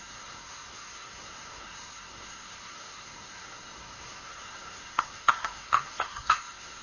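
A loud, steady hiss, with a few light clicks about five and a half to six and a half seconds in.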